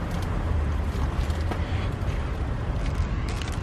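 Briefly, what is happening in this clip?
Low rumble of a car driving, heard from inside the car.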